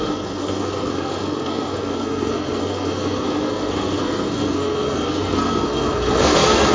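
Echo SRM-225 string trimmer's small two-stroke engine idling steadily, getting louder near the end.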